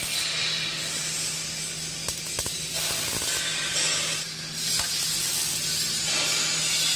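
MIG welding on a steel-tube frame: the arc crackles and sizzles in runs with short breaks between welds, over a steady low hum.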